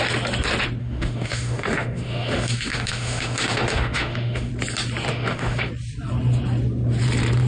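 Glossy magazine pages being handled and turned, giving irregular light clicks and rustling.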